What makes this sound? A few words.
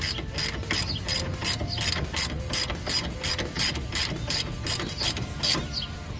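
ratchet wrench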